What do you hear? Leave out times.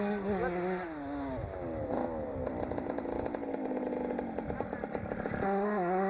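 Honda CR125 two-stroke motocross engine held at steady high revs.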